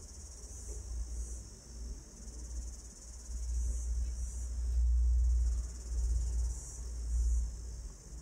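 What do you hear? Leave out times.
A faint, steady, high-pitched chorus of insects, broken by a few low rumbles.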